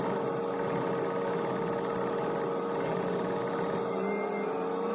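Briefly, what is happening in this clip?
Hitachi ZX125W wheeled excavator's diesel engine running steadily, heard from inside the cab, with a steady whine whose pitch lifts slightly a few times as the boom and bucket are worked.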